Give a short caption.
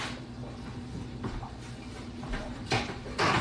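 Paper towel rustling as hands are dried.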